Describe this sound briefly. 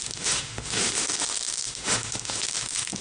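Sticky slime mixed with slushy beads being squeezed and kneaded by hand, making squishing sounds.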